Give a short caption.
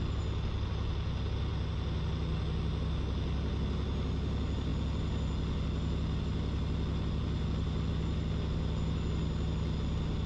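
Semi-truck's diesel engine running steadily at highway cruising speed: a constant low drone that holds the same pitch throughout.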